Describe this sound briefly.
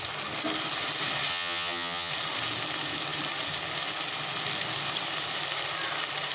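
Chopped cucumber sizzling as it fries in oil and onion-tomato masala in a stainless steel kadai, stirred with a steel ladle that knocks and scrapes against the pan a few times.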